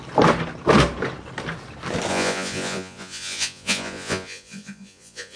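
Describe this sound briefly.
Hot water poured from an electric kettle into a glass jar, among other kitchen sounds of running water and glass and dishes knocking. The sounds come in separate bursts.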